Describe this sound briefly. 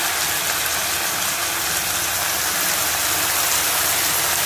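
Cabbage and fried tofu sizzling in a wok.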